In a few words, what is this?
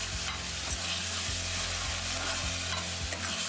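stir-frying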